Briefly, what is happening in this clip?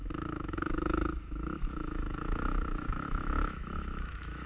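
Enduro motorcycle engine revving up and down over rough ground, heard from a helmet camera, with clattering knocks from the bike over bumps.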